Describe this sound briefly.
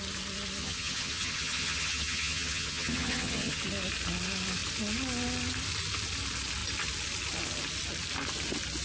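Chicken wings steadily sizzling as they brown in hot oil in an electric skillet, with a few light clicks.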